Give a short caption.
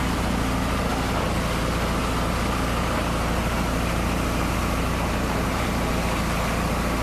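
Esteban multi-purpose chopper-shredder running loud and steady, a low hum with a fainter higher whine, as it shreds the material being fed into it.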